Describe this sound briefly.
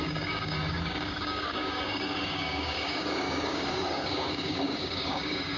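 Shortwave broadcast on 13775 kHz heard through a Panasonic radio-cassette's speaker: steady static hiss with a constant low hum and a faint high whistle, the station's programme only faint and broken beneath the noise.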